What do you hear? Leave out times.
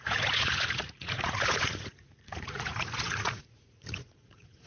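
Rice seedlings being uprooted from a flooded nursery bed and swished in muddy water to wash the roots.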